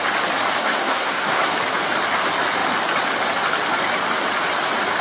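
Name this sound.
stream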